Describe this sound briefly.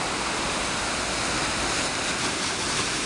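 Ocean surf breaking and washing up the beach: a continuous, steady rush of waves.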